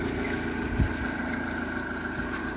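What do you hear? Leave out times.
2000 Mazda Demio's 1.3-litre engine idling steadily.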